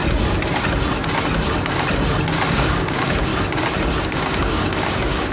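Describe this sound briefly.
Edible inkjet printer's print-head carriage running back and forth over the tray, a steady mechanical whirr with many quick clicks.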